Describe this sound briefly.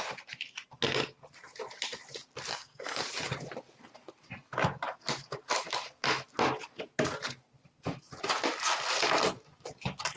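Hands tearing open a sealed cardboard box of SP Authentic hockey card packs and pulling the packs out.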